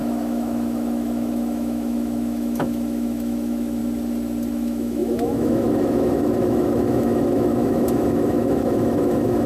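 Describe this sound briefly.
Freezer's refrigeration machinery humming steadily with a low pitched tone, heard from inside the dark freezer.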